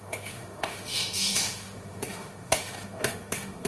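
Spatula scraping thick chocolate cake batter out of a bowl into a round steel cake tin: a soft scraping rush about a second in and light clicks and taps on the rims, one sharper a little past the middle, over a steady low hum.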